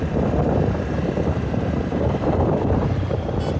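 Ride noise of a scooter moving through traffic: a steady rumble of engine and rushing air on the microphone. Near the end comes a quick cluster of short horn beeps.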